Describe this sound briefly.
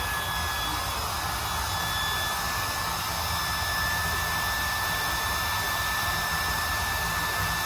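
Small portable electric air pump running steadily with a high whine, inflating a chamber of an inflatable kayak.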